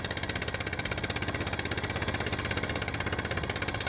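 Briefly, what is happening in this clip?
Single-cylinder engine of a homemade iron-wheeled rice-field cultivator running steadily as it works the field.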